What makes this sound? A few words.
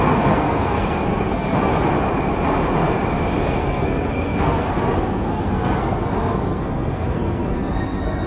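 subway train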